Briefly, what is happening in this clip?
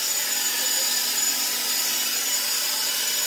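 Revlon One Step hot-air brush dryer running on its highest setting, a steady rushing blow with a thin high whine.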